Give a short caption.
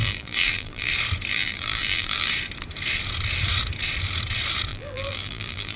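Via ferrata lanyard carabiners sliding along the bridge's steel safety cable: a continuous metallic scraping rasp, broken by short pauses.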